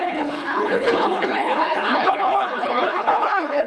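Several adult voices talking loudly over one another at once, in a heated argument.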